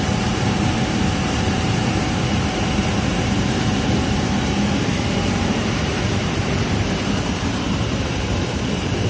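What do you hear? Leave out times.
Industrial microwave dryer running: a steady drone from its cooling fans with a faint steady whine.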